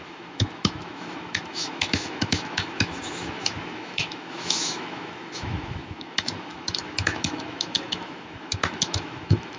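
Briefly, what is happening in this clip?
Typing on a computer keyboard.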